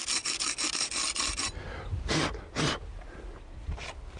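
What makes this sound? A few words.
scraping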